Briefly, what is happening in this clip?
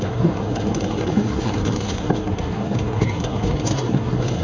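Rain pattering steadily on a moving car, with a low rumble of tyre and road noise, heard from inside the cabin.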